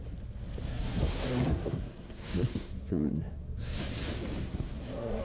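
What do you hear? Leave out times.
Plastic rubbish bags rustling and crinkling as they are pulled about in wheelie bins, with irregular knocks and a steady low rumble of handling noise on the microphone.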